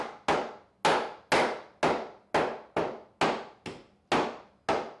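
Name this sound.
hammering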